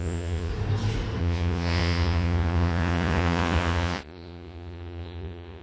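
Loud rumble of city traffic, swelling to a peak between about one and a half and four seconds in, then cut off abruptly. Quieter street traffic follows.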